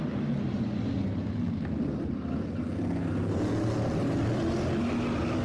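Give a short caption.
A pack of winged sprint cars racing, their engines running hard with the pitch rising and falling as they lap the oval.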